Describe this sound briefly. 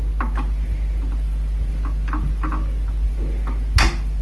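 Chinon Audio Reflex PL-25 turntable running its auto-return cycle: the mechanism clicks and ticks as the tonearm lifts and swings back to its rest.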